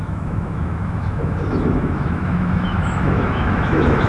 under the Parmer Ln overpass, Austin TX
sounds of the highway above as cars pass overhead